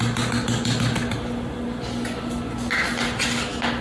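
Quick run of sharp clicks, about six a second, from a spice jar's plastic top being worked as ground sage is dispensed, stopping about a second in; a few single soft clicks follow.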